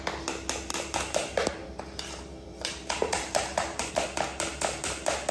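Metal spoon clinking against a white ceramic bowl as pancake batter is stirred, in quick light taps about five a second. There are two runs of taps with a short pause of about a second between them.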